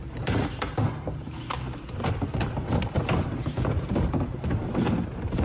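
Knocks, clunks and scraping from a small plastic Haier spin dryer being pulled out by hand from between other appliances, with the loudest knock about a second in.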